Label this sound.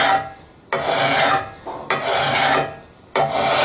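file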